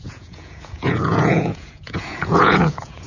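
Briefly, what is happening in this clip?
Central Asian Shepherd puppies growling in play as they wrestle, in a few short growls.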